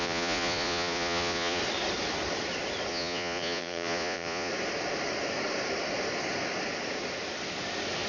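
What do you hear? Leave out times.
Steady outdoor ambience.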